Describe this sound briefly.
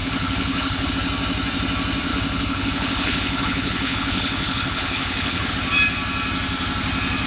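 Vertical band saw mill running with a steady machine hum, its blade sawing soft albasia (sengon) wood as slabs are pushed through.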